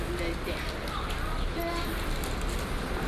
At the station platform, Train arrived
Taichung City, Taiwan, 24 March 2017, 16:43